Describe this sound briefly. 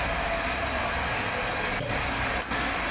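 Steady hiss and hum of cylinder-head workshop machinery.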